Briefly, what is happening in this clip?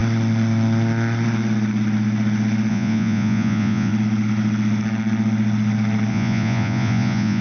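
Pilatus PC-12 NG's single turboprop engine and propeller running as the aircraft taxis and turns onto the runway, the propeller tones shifting in pitch.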